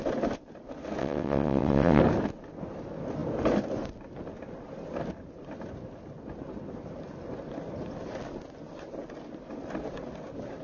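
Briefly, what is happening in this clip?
Rubber crawler tracks of a Ziesel electric off-road wheelchair running over gravel, a rattling, uneven rumble.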